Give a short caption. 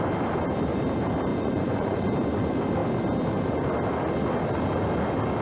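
Electric motor and propeller of a homemade RC plane (a 60%-scale FT Explorer) running steadily in flight: a steady high whine over a dense rush of air noise.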